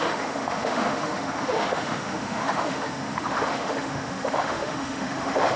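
Shallow river water splashing and gurgling in many small irregular splashes, over a faint steady hum.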